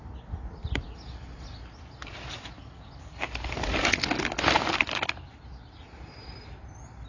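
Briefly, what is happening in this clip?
Large plastic dry dog food bag crinkling loudly as it is handled and turned over, in two bursts.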